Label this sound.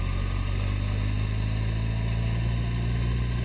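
motorcycle engine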